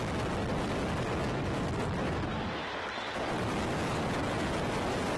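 Loud wind buffeting on the microphone, a steady rushing roar that eases briefly about three seconds in.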